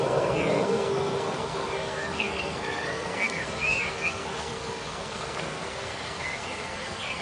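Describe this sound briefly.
River water flowing steadily, with small birds chirping and calling throughout.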